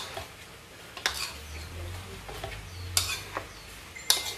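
Wooden spatula stirring and tossing vegetables in a large aluminium wok, knocking and scraping against the metal four times, over a low steady hum.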